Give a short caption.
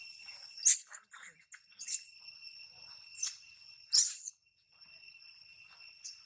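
Steady high-pitched drone of insects in the grass.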